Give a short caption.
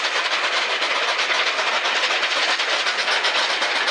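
Steam locomotive 34028 Eddystone, a rebuilt Bulleid West Country Pacific, passing with a train of coaches: a fast, continuous stream of exhaust beats mixed with the clatter of wheels over the rail joints, loud and steady.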